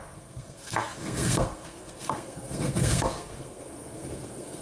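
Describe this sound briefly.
Kitchen knife slicing napa cabbage on a wooden cutting board, each stroke ending in a crisp knock on the wood.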